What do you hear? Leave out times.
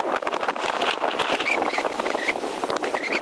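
Strong wind blowing across the microphone: a steady rough noise, crackling with constant small gusts.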